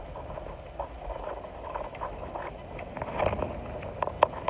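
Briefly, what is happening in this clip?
A vehicle driving along a road.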